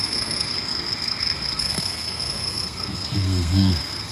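Crickets trilling in a steady chorus at one high pitch, with a brief hummed voice about three and a half seconds in.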